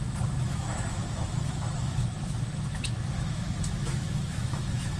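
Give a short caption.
A steady low rumble.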